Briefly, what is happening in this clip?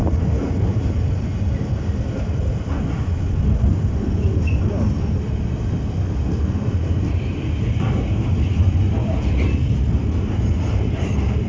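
Freight train passing at walking-to-moderate speed: a rake of tank wagons rolling by with a steady low rumble of wheels on rail and a few clicks over rail joints.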